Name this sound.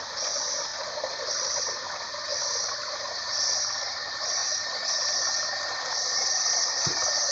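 insects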